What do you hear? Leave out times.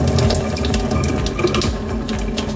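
Steady running water, as from a kitchen tap into a sink, with a few small clicks and knocks over it.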